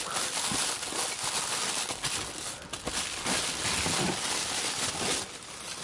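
Thin plastic bag crinkling and rustling as a speaker is pulled out of it by hand, irregular and loudest about three and a half seconds in.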